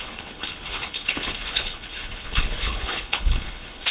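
Plastic-bag kite rustling and crinkling as it is unhooked and taken down by hand, with scattered small clicks, a few low bumps of handling, and a louder crinkle near the end.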